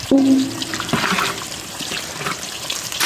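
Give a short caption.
Diced green jackfruit pouring from a tub and splashing into a large aluminium pot of water.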